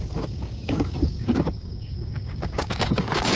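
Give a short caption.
Footsteps crunching on gravel, irregular and fairly quiet.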